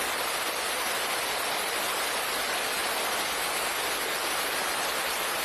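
Water of a small waterfall spilling and splashing over rocks into a stream: a steady, bright rush with little low rumble.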